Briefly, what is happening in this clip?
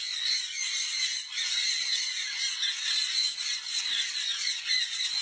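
A flock of sun and jenday conures screeching without a break, many high-pitched calls overlapping.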